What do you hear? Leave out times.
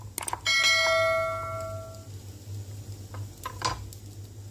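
Knife chopping aromatic ginger stems on a plastic cutting board: a few sharp knocks, spaced irregularly.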